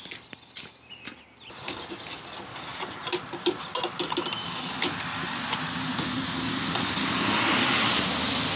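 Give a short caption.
Scattered plastic clicks and knocks as the blow tube of a Stihl BG 86 leaf blower is handled and worked loose.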